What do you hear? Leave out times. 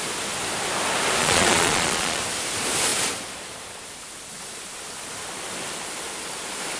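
Ocean surf breaking on a beach.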